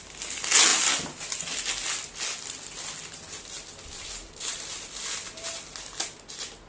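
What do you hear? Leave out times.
A clear plastic packaging bag crinkling and crackling in irregular handfuls as a small pair of kitchen tongs is unwrapped.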